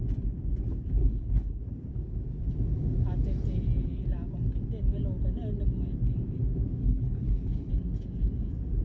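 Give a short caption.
Steady low rumble of a car's engine and tyres on a paved road, heard from inside the cabin while driving.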